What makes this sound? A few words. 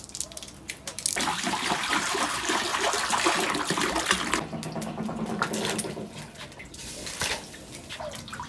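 pouring water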